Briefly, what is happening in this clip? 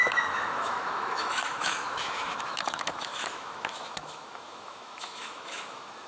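A black woodpecker calling.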